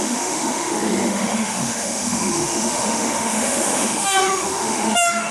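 Electric locomotive horn sounding two short toots, the second louder, about three and a half and four and a half seconds in, over the steady rumble of trains moving through the station.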